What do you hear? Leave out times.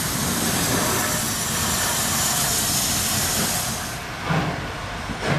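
Steam locomotive with steam hissing.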